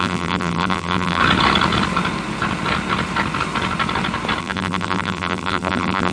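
Old fire engine's motor running with a rapid, even chattering beat, misfiring: the engine "sure is missing".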